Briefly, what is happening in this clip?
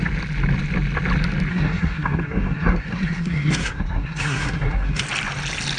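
Wind buffeting a body-mounted action camera's microphone while a kiteboard skims fast over the water, with steady rushing water noise.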